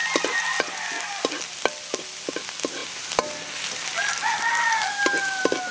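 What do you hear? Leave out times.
Minced garlic sizzling in oil in a steel wok, with sharp clicks of the spatula against the pan as it is stirred.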